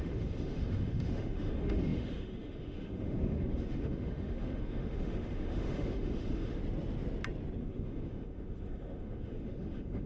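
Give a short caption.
Rushing wind buffeting a camera microphone on a tandem paraglider in flight.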